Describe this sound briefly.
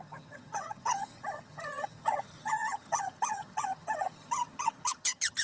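Pekingese puppies whimpering and whining in many short, high, wavering calls.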